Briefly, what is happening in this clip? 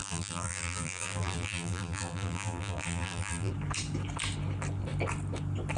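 Close-miked eating of mutton curry and rice by hand: wet chewing and lip smacks, with many small irregular clicks.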